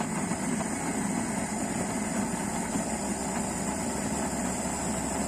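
Electric mini food chopper running steadily, its blades grinding chillies, shallots, garlic and tomato with a little water into a sambal paste. The motor stops abruptly near the end.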